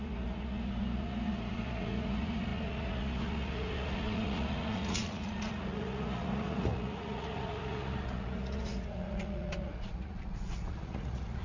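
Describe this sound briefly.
Vehicle engine idling steadily.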